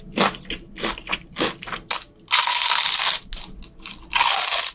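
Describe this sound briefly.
Close-miked biting and crunching of crispy KFC fried chicken skin.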